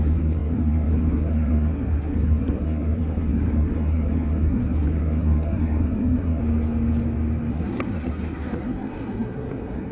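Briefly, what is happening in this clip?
A 1992 Schindler hydraulic elevator finishing its descent.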